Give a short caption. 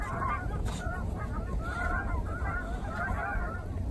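A flock of birds calling without pause, faint, with many short overlapping calls, over a low steady rumble.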